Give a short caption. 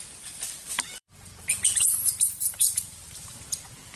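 Baby macaque crying.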